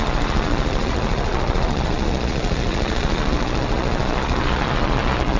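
Robinson R44 Raven II helicopter in cruise flight, heard inside the cabin: the steady drone of the engine and rotor with a fast, even pulsing from the blades.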